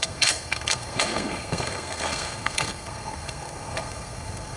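A quick run of sharp clicks and knocks, about six in the first second or so, then a faint rustle and one more click near three seconds in.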